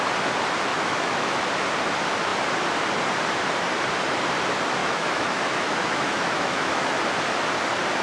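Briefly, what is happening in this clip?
Steady rushing of a fast-flowing river, an even wash of water noise with no bird calls over it.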